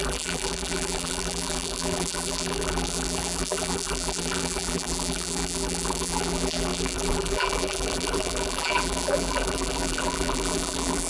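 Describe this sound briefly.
A damp cloth is rubbed over a ceramic toilet tank.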